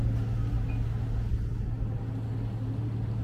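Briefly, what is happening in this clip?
A passenger boat's engine running steadily under way: a constant low hum with a rumbling haze beneath it.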